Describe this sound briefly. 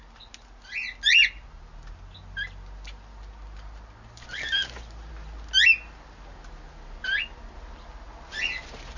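Cockatiels chirping.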